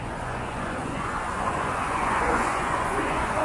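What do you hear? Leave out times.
City road traffic: cars driving past on a wet road, a steady rush of engines and tyre noise that swells and eases as vehicles go by.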